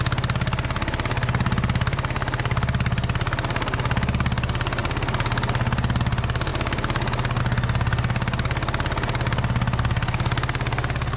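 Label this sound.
boat engine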